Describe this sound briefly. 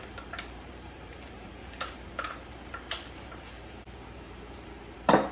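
Hand socket ratchet tightening the fuel pump bolts: a handful of scattered metal clicks and clinks.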